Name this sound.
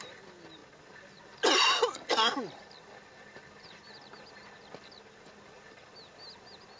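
human voice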